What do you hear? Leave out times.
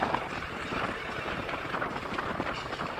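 A scooter in motion, heard from its handlebars: a steady rush of wind and road noise with a dense rattling clatter running through it.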